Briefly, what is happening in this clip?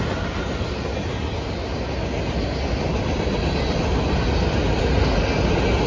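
Norfolk Southern freight train's covered hoppers and gondolas rolling past: a steady rumble of steel wheels on rail with clickety-clack over the rail joints.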